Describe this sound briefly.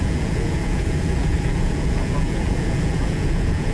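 Steady loud low rumble heard inside a Boeing airliner's cabin as it touches down and rolls out on the runway, with the wing spoilers raised.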